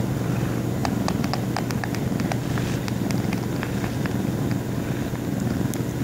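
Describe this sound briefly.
Kitten purring steadily and faintly as it suckles air with its tongue hanging out.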